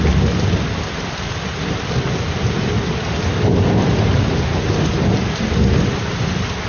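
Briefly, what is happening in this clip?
Heavy rain falling steadily.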